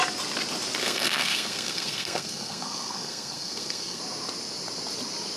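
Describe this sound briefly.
Steady high-pitched insect buzz in dense vegetation.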